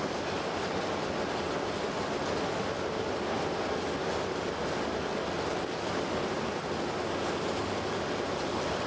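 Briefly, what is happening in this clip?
Steady, loud mechanical whir of a standing Hayabusa shinkansen train at the platform, its cooling and air-conditioning blowers running.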